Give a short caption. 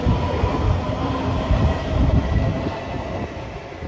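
SMRT C151 MRT train pulling away: a low rumble of wheels on the track with faint steady whining tones from the train.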